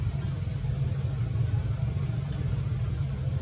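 A steady low engine hum, like a vehicle idling nearby.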